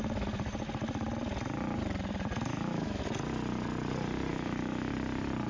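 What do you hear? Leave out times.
Tillotson 225cc single-cylinder racing engine on a mini bike running under throttle on a trail, its note rising and falling with speed.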